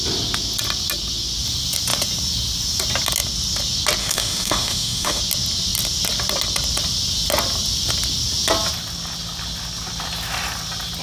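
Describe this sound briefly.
Popcorn kernels popping inside a steel popcorn popper with a perforated lid, shaken over a wood fire.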